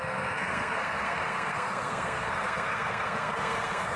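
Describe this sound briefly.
Claas combine harvester with a maize header running while harvesting corn: a steady engine and threshing drone with a faint constant hum underneath.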